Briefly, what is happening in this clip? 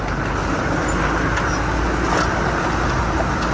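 Toyota off-roader driving down a gravel track, heard from beside the front wheel: a steady low engine hum under the crunch of tyres on gravel, with a few small stones clicking.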